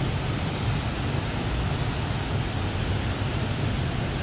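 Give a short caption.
Steady rush of a waterfall pouring into a rocky pool, an even, unbroken roar of water.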